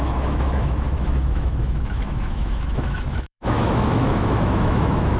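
Steady engine and road noise inside a moving Volkswagen Kombi van, a low rumble with a haze of road noise above it. It cuts out for a moment a little over halfway through, where the recording is edited.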